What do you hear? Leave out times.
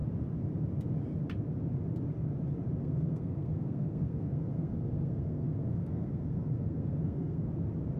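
Steady cabin noise of a Boeing 787-9 in cruise, heard inside the cabin: a constant low rush of engine and airflow noise that never changes, with a couple of faint clicks.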